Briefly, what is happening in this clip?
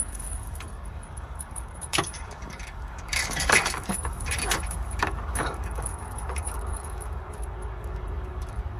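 Light steel chain rattling and clinking as it is handled.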